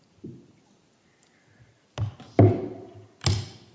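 Knocks and thumps on a wooden pulpit picked up close by its microphone as someone steps up and handles it: a few soft thumps, then three loud sharp knocks in the second half, the middle one loudest.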